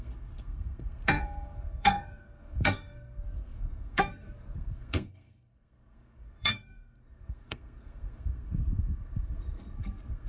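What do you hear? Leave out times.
A hammer striking a rusted rear brake rotor to knock it free of the hub.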